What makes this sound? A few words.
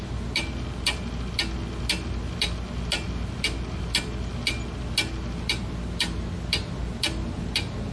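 ticking clockwork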